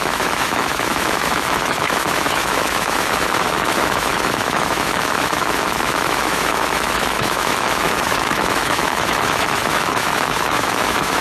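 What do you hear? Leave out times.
Steady rain falling on wet ground and shallow muddy water: an even hiss with occasional sharper drop ticks.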